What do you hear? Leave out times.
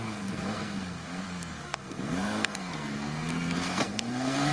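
Lada Niva's engine revving as it pushes through a flooded mud rut, the pitch rising and falling with the throttle.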